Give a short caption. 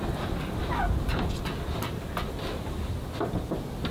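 Milk squirting from a cow's teats in short, irregular spurts as they are stripped by hand, the first milk drawn to get it flowing before the milking machine goes on.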